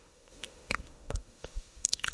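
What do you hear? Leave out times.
Close-microphone ASMR trigger sounds: irregular crisp clicks and wet, crackly snaps.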